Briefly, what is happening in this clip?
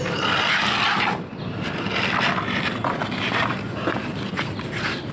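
Hands crumbling dry clods of earth over a plastic bucket.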